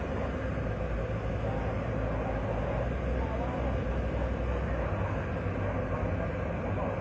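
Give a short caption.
Steady engine and road rumble inside the cabin of a moving UV Express passenger van. Faint voices or a radio can be heard under it.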